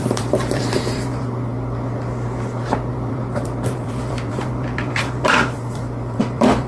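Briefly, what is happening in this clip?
Oracle cards and their deck handled on a tabletop: a series of light taps and clicks.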